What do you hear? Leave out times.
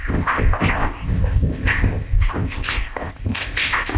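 A freshly bathed Rottweiler rolling, twisting and rubbing itself on a rug, making irregular scuffing and thumping sounds and dog noises.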